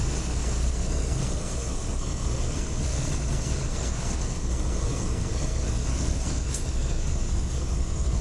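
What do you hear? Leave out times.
Bus engine running with a steady low drone under continuous road noise, heard from inside the driver's cabin while the bus is under way.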